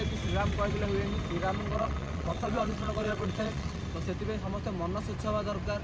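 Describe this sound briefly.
A man talking continuously over a steady low rumble.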